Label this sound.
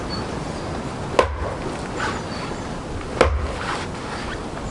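axe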